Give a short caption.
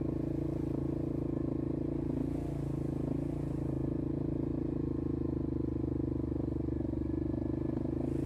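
ATV engine running steadily under way on a dirt trail.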